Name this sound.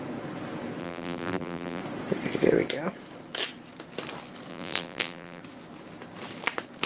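shrink wrap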